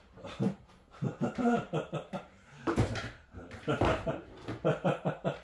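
Speech with laughter: a voice talking and chuckling, with two louder bursts about two and a half and three and a half seconds in.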